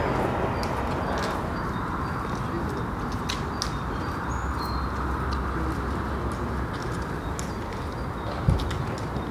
Contención Island Day 43 outer west - Walking to the sounds of Contención Island Day 43 Tuesday February 16th
The Drive Westfield Drive Oakfield Road Kenton Road Elmfield Road
The road bounded
by utility services roadworks
traffic stops and starts
A boy on his bike
pedalling in his superhero wellies
A man walks with two poles
a woman runs by